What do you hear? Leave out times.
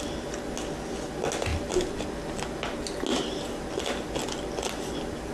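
A child chewing candied strawberries, the hard sugar coating crunching and cracking in irregular sharp clicks.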